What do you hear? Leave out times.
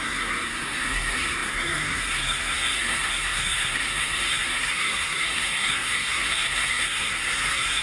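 Snowmobile engine accelerating hard.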